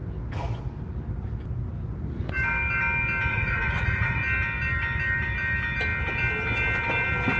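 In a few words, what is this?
crossing bell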